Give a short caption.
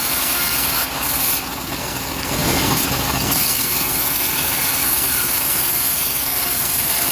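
Engine-driven homemade band sawmill running and sawing teak into planks: a steady engine drone under the high hiss of the blade in the wood. The hiss breaks off briefly several times.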